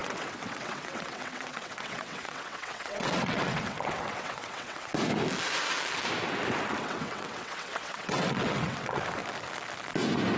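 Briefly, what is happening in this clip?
5-inch canister firework shells fired one after another.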